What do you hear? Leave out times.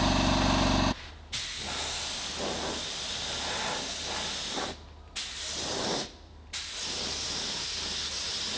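Compressed-air paint spray gun hissing in several long bursts with short breaks between trigger pulls.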